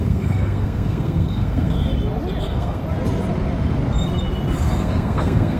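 Street traffic ambience: a steady low rumble of passing vehicles with faint voices in the background.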